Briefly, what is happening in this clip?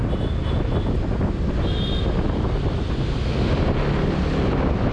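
Wind buffeting a GoPro's microphone on a moving motorcycle, with the motorcycle's engine and road noise running underneath.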